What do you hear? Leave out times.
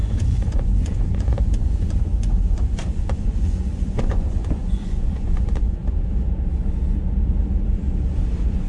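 Road noise inside a moving vehicle: a steady low rumble of engine and tyres.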